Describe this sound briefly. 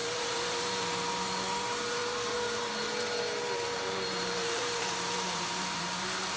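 Bissell upright vacuum cleaner running on carpet, a steady motor whine.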